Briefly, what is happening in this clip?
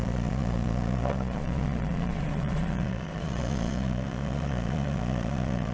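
2008 Case 580 Super M Series 3 backhoe's Fiat four-cylinder turbo diesel running while the loader and backhoe arms are worked.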